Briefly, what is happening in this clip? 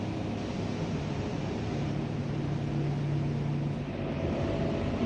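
Scania K230UB city bus running on the road, its five-cylinder diesel and drivetrain heard from inside the passenger cabin as a steady rumble whose engine note shifts pitch as the bus moves.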